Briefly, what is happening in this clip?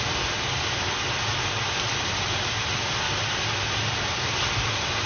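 Stir-frying noodles and cabbage in a wok on an induction cooktop: a steady fan-like hum with a hiss over it, and a few sharp clicks of the utensil against the pan.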